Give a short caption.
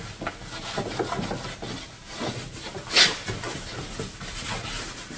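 Cloth wiping a yellowed plastic headlight lens with glass cleaner: a faint, irregular rubbing.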